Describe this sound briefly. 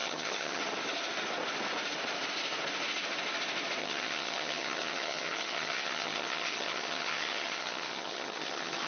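South African Railways class 19D steam locomotive heard from its cab while running under steam.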